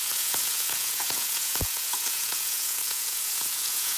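Lamb chops and purple sprouting broccoli sizzling in butter in a hot pan, a steady hiss with scattered crackles and clicks of metal tongs as the chops are moved. There is one louder knock just under two seconds in.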